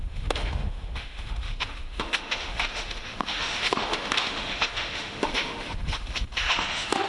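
Tennis rally on a clay court: sharp racket strikes and ball bounces, with shoes scuffing and sliding on the clay. Wind rumbles on the microphone at the start.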